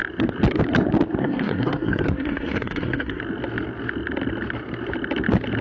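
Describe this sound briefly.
Mountain bike ridden down a dirt and leaf-covered trail, picked up by a camera on the handlebars: a steady rush of tyres over the ground, frequent knocks and rattles from bumps, and wind buffeting the microphone.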